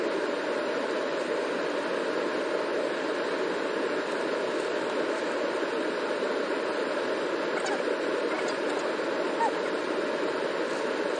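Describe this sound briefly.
Steady rushing of river rapids.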